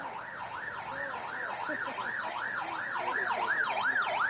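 Emergency vehicle siren wailing rapidly up and down, about three cycles a second, growing louder as the vehicle approaches.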